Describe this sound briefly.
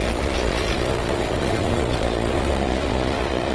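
Alaska Railroad passenger train cars rolling past at close range: a steady rumble of wheels on the rails, with a low hum underneath.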